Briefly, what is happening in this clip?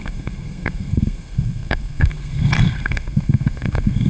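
River water recorded underwater, muffled: a steady low rumble of flowing water.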